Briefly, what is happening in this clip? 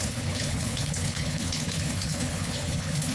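Pasta and vegetables sizzling in a hot pan, with irregular sharp crackles over a steady low hum.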